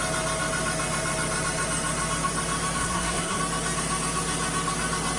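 Wood-Mizer LT35 portable bandsaw sawmill running steadily, its engine and band blade sawing a 14-inch kiln-dried red oak board on the resaw attachment. The blade is very dull and is burning the wood.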